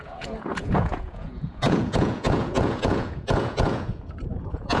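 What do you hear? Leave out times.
Semi-automatic pistol fired rapidly during a USPSA stage: dozens of shots, mostly in quick pairs and strings, broken by short pauses as the shooter moves between positions.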